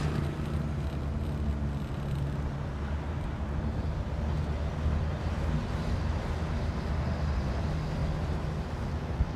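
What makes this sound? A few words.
vehicle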